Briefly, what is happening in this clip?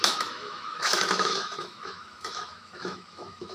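Plastic bucket knocking, rolling and scraping on a hard concrete floor as a puppy pushes and noses it, in irregular knocks and scrapes.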